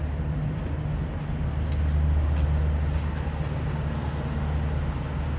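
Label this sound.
rumble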